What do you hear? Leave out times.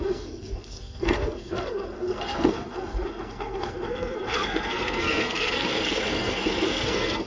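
Electric motor and gears of an RC rock-crawler truck whining in spells as it is driven over rocks.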